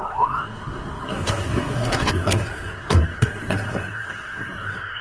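VHS video cassette player mechanism loading and starting a tape: a short rising whir near the start, then a motor whirring over a low hum, with several clicks and two sharp clunks a little past the middle.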